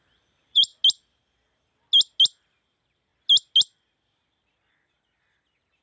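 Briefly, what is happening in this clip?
Rain quail calling.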